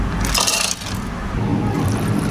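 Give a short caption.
Background noise of a busy street-food restaurant: a steady low hum.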